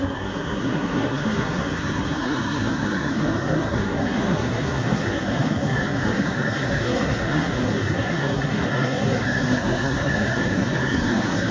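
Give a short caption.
Propane jet burner under a crawfish boil pot, roaring steadily at full flame.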